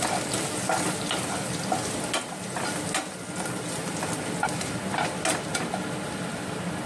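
Chopped garlic, mustard seeds and cumin frying in oil in a kadhai, sizzling steadily while a spatula stirs. Scattered sharp clicks come through the sizzle.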